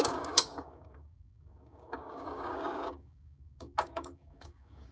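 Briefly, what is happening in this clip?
Vintage Eldon Bowl-A-Matic toy bowling machine working its cycle.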